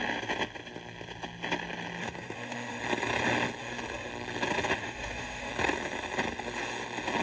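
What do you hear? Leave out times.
Philco-Ford Transglobe multiband radio playing through its speaker on the SW2 shortwave band.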